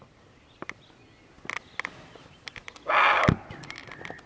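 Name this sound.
birds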